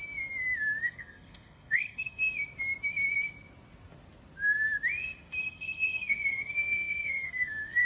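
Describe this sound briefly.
A man whistling a tune by mouth, in about five phrases with short breaks, the notes sliding up and down between pitches.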